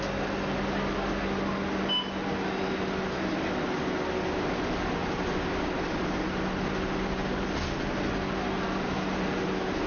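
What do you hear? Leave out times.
Scania K310UD double-decker bus heard from inside the passenger saloon: its Scania DC9 diesel engine and ZF Ecomat automatic driveline running with a steady hum over road noise.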